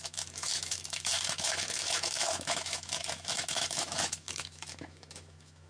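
Foil wrapper of a hockey card pack crinkling and tearing as it is ripped open, a quick run of crackles that dies down about four and a half seconds in.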